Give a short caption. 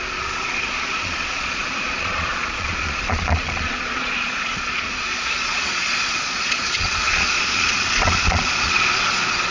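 Ride noise from a bicycle on a city street, with wind rumbling on the microphone and cars in the lane ahead.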